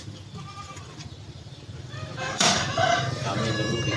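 Spring clip on a Toyota Avanza's air filter housing snapping open with one sharp click about two and a half seconds in. Right after it a farm animal calls, a drawn-out cry that lasts to the end.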